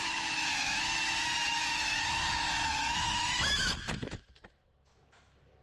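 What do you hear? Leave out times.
FPV quadcopter's motors and propellers whining, the pitch wavering with throttle.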